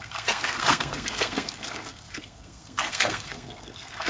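Shallow water in a plastic kiddie pool splashing and sloshing as a large dog wades and paws about in it, in two bouts: one starting about half a second in and lasting about a second, another around three seconds in.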